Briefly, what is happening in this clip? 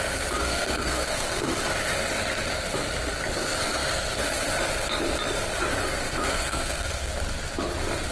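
Potatoes, peas and soya chunks frying in hot ghee in a pan, with a spoon clicking and scraping against the pan as they are stirred.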